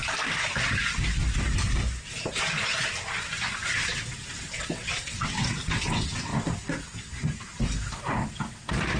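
Kitchen tap running into a stainless steel sink while a plastic bowl is rinsed and rubbed by hand, with knocks and clatters of dishes against the sink, loudest about a second in and again in a cluster near the end.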